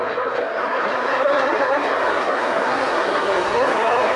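Four jet engines of a Boeing 747 coming in to land: a steady rushing noise with a faint high whine, growing gradually louder as the airliner nears the runway.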